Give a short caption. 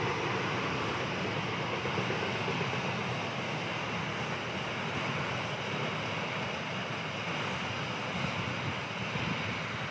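Indonesian passenger train passing close at speed behind a diesel locomotive.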